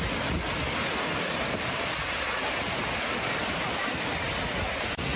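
Water pouring steadily out of a tube water slide's exit chute into the splash pool, a constant rushing wash of water, with wind buffeting the microphone.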